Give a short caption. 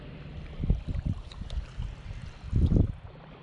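Outdoor wind noise on the microphone over a steady low background.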